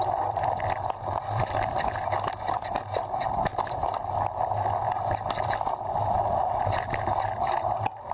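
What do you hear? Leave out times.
A downhill mountain bike running fast down a dirt forest trail, heard through the rider's action camera: steady rushing noise with constant rattles and knocks from the bike and tyres over the rough ground.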